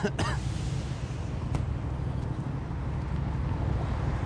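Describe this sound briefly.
Road traffic: car engines humming steadily, with one car passing on the road.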